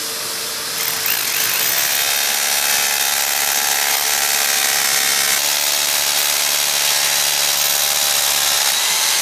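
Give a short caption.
A shop vacuum spins up and runs steadily.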